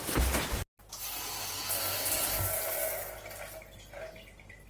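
A short, sharp sound near the start, then a faint, steady hiss of running water that grows quieter in the second half.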